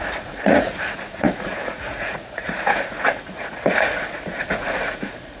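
A hand beating soft beignet dough in a basin: irregular slaps and knocks, the loudest about half a second in.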